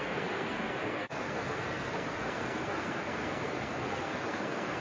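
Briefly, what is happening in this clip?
Mountain stream rushing steadily over rocks, an even hiss of flowing water.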